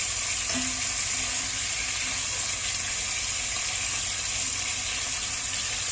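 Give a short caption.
Chicken browning in oil in an enamelled cast-iron pot, a steady sizzle as it is stirred with a wooden spoon.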